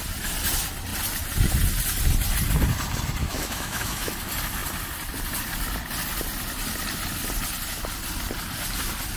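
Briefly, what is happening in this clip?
Street noise with a van's engine running as it drives off, over a steady hiss and small irregular clatters.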